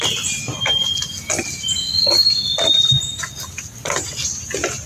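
Footsteps on the wooden planks of a boardwalk, roughly two a second, under a bird's singing: a string of short, thin, high whistled notes at slightly different pitches through the first three seconds or so.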